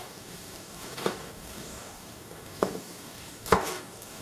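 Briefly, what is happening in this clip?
Chef's knife slicing tomatoes on a cutting board: a long run of irregular, sharp knocks as the blade strikes the board, some strokes coming in quick succession.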